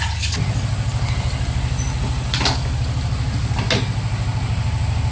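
A steady low mechanical hum, like a small engine or motor running, with a fast, even pulse that gets stronger about half a second in. Two light clicks are heard partway through.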